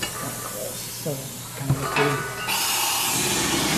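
Liquid nitrogen hissing loudly and steadily as it sprays from the NitroCream G6 machine's fixed dispenser into the mixing bowl, starting abruptly a little past halfway through; before it, a couple of light clicks.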